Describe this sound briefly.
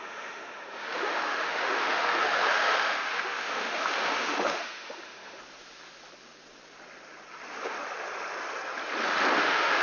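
Small waves washing up a beach.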